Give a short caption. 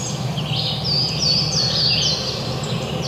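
A chorus of songbirds calling in the woods: many short, overlapping chirping notes with no gap, over a steady low background hum.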